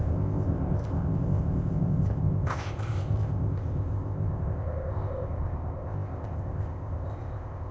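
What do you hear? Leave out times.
Steady low hum of a large indoor building.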